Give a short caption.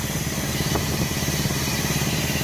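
Stothert and Pitt steam crane's engine running on compressed air instead of steam, with a steady, rapid exhaust beat as the crane slews round.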